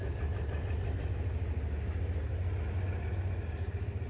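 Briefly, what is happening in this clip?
GE GEA-class diesel-electric locomotive's engine running with a heavy, steady rumble as it moves along the track.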